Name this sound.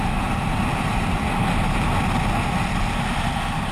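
wind and snow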